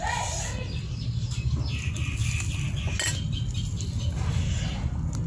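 A spoon clinking against the dipping-sauce bowl as chilli sauce is spooned out, with one sharp clink about three seconds in, over a steady low hum.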